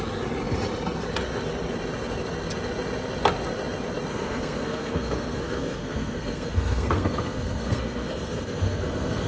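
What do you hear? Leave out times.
Steady idling engine hum.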